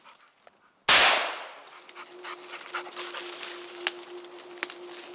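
A single shotgun shot about a second in: a sharp crack that dies away within half a second. Around it are small snaps and rustles from the undergrowth, and a faint steady whine runs on after the shot.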